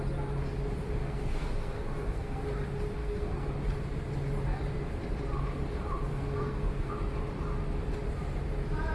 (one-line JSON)
{"title": "Formosa Boulevard Station, Kaohsiung City - walking in the station", "date": "2014-05-13 19:30:00", "description": "walking in the station, Hand luggage\nBinaural recordings", "latitude": "22.63", "longitude": "120.30", "altitude": "12", "timezone": "Asia/Taipei"}